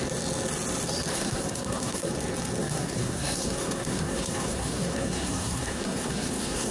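Sliced stinkhorn mushroom eggs sizzling faintly in a dry pan with no oil: a steady low hiss with a few small crackles.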